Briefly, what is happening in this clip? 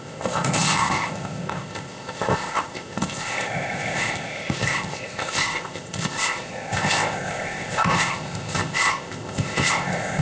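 Kitchen knife cutting a cabbage leaf on a wooden cutting board: a run of irregular knocks of the blade on the board, some louder than others, with a faint steady hum beneath.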